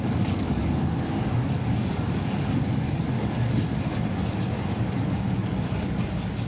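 Engine and road noise inside a moving public-transport vehicle: a steady low rumble with no distinct events.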